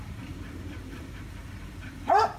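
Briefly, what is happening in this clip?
A dog barking repeatedly at a monitor lizard, alarm barks in single shots and quick runs of two or three with short pauses between.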